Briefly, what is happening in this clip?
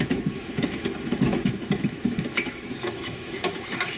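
Irregular clicks, taps and scrapes of a long screwdriver working at a screw and knocking against a plastic tray inside a desktop computer case.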